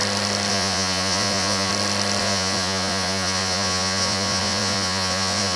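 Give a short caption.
Two short clicks.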